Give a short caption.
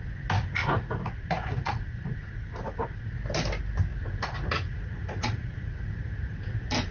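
Scattered irregular clicks and light taps, a few sharper than the rest, as power leads, a multimeter and an opened laptop's parts are handled.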